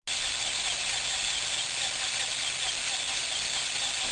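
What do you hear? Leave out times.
A nine-cylinder Pratt & Whitney R-985 Wasp Jr. radial engine cranked over and over on its starter without catching.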